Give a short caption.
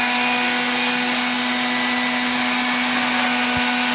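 Handheld electric grinder running at a steady high whine.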